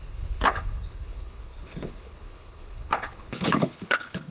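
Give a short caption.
Pieces of split wood knocking against each other and clattering in a wheelbarrow as they are handled by hand: irregular sharp wooden knocks, some in quick runs.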